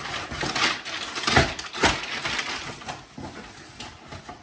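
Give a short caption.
Cardboard box and packing material being handled: irregular rustling, scraping and small knocks.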